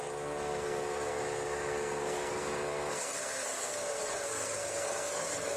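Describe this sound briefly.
Haecksler compact wood chipper running under load as branches are fed through it: the engine's pitch sags and recovers again and again as each bunch of branches pulls it down, over the rushing, crackling noise of wood being chipped and blown out of the chute. In a few short stretches the chipping eases and the engine holds a steady high speed.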